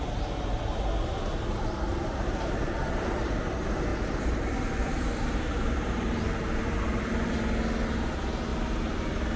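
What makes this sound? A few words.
outdoor ambience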